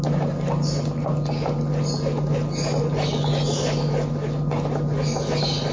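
Fingers pressing and rubbing maida batter through a plastic sieve, making a run of small, irregular wet squishing and scratching sounds as the lumps are worked through the mesh.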